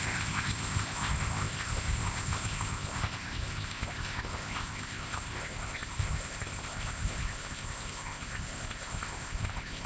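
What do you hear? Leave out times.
Shallow stream water flowing and trickling, a steady even hiss, with a thin high-pitched whine above it that breaks off briefly a few times.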